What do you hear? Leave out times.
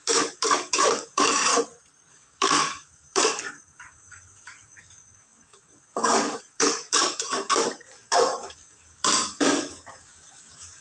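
Metal spatula clanking and scraping against an aluminium wok as chicken pieces in a green chili sambal are stirred and turned. The sound is irregular sharp knocks in quick clusters, with short pauses between them.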